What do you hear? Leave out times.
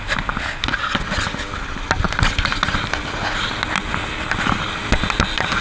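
Riding sound from a camera on a Kawasaki Z750: the inline-four engine running under steady wind noise.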